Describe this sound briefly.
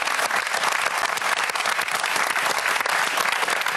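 A studio audience of guests applauding, a dense steady patter of many hands clapping.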